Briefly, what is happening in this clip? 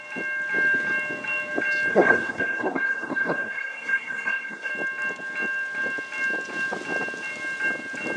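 Freight train led by GE diesel locomotives approaching, heard under gusts of wind on the microphone.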